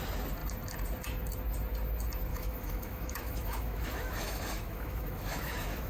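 A few light clicks of small bolts and washers being handled and fitted at a hydraulic disc-brake caliper mount, over a steady low hum.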